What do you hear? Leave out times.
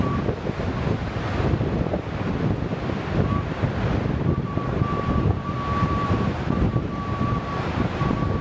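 Wind-driven waves breaking on a shore, a steady rushing wash with wind buffeting the microphone. A thin faint whistle comes and goes several times over it.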